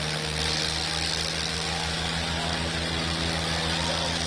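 Diesel tractor engines running hard under load while pulling against each other in a tractor tug-of-war. They make a steady low drone, with a rapid, even throbbing that sets in just after the start.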